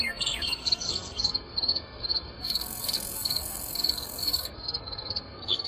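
Nature ambience: an insect, cricket-like, chirping at a steady high pitch about three times a second, with gliding bird calls in the first second or so over a faint rushing noise.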